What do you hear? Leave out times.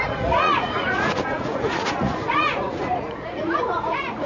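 Overlapping voices of children and adults talking and calling out across an outdoor field.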